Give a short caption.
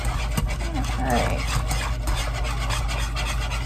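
Wire whisk scraping quickly and steadily against the bottom and sides of a metal pot as it stirs a thin, milky sauce.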